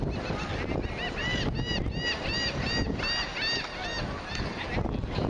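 Geese honking: a quick run of about a dozen rising-and-falling honks, about three a second, starting about a second in. Underneath is a low rumble of wind on the microphone.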